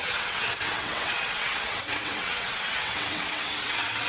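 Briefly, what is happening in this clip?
Stick arc welding on a steel concrete-mixer drum.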